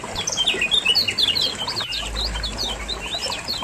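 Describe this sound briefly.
Kecial kuning (yellow white-eye) birds chattering busily.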